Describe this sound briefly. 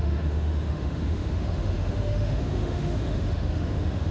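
Scania K230UB single-deck bus in motion, its five-cylinder diesel engine and drivetrain giving a steady low rumble.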